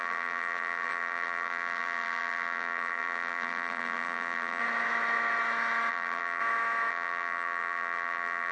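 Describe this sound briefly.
Model aircraft's motor and propeller running steadily, heard from the onboard camera as a continuous whine with slight shifts in pitch here and there.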